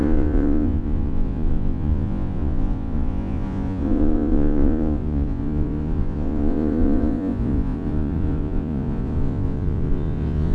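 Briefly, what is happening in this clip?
Bajaj Pulsar RS200's single-cylinder engine running on the move, its note climbing slowly and dropping sharply several times as the rider accelerates and shifts gears, over a low rush of wind.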